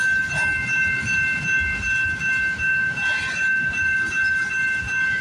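Freight cars (covered hoppers and tank cars) rolling past on the rails: a continuous low rumble with irregular knocks from the wheels. Over it runs a steady high-pitched ringing tone.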